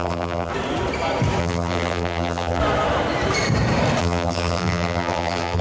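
Badminton players' footwork on an indoor court: low thuds of feet landing at about 1.2, 3.4 and 4.5 seconds in, with short shoe squeaks on the court mat in the second half.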